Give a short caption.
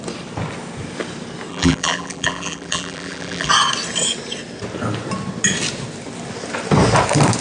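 Forks and spoons clinking and scraping against plates as several people eat, with scattered light clinks.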